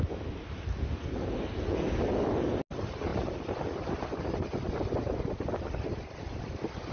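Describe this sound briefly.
Sea surf washing against a rocky shore.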